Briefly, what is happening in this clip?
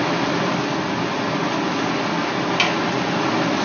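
Steady rushing hum of a kitchen ventilation fan.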